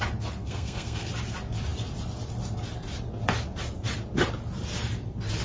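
A damp wipe scrubbing chalk paste off a silkscreen transfer on a tabletop, in quick, faint, repeated rubbing strokes over a low steady hum.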